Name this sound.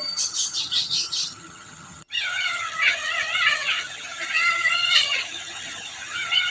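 kitten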